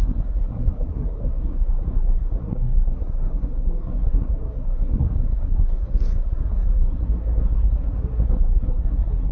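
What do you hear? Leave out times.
Car cruising at highway speed, heard from inside the cabin: a steady low rumble of road and engine noise.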